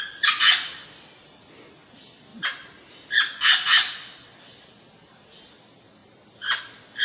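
A parrot calling in loud, harsh squawks in three bouts: each bout is a single note followed by a quick run of two or three notes.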